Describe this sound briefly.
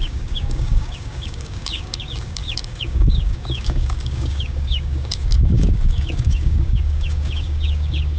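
A brood of ducklings peeping.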